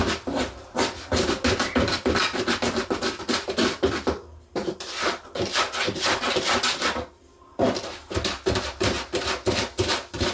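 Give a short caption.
Plastic slotted litter scoop raking and sifting through granular cat litter in a plastic litter box.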